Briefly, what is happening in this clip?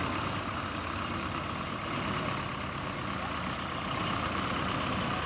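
Diesel farm tractor engines running steadily under load while pulling mounted ploughs through stubble.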